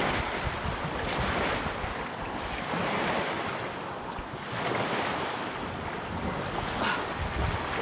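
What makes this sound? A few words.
sea waves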